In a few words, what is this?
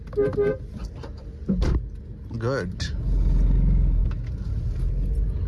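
car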